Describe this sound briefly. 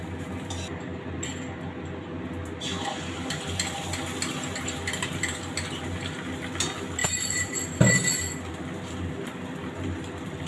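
Omelettes frying in oil in a steel wok with a steady sizzle.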